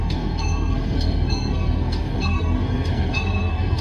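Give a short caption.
EMD GP38 diesel locomotive.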